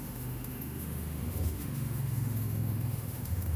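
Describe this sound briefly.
Steady rain falling.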